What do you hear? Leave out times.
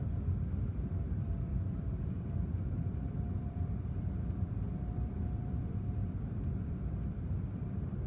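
Steady cabin noise aboard an Embraer 190 airliner in flight: a deep rumble of airflow and engines, with a faint hum that drifts slightly in pitch.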